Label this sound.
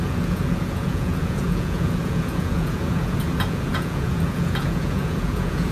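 room tone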